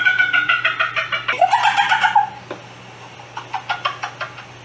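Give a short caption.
A man's voice shouting into a spinning electric fan.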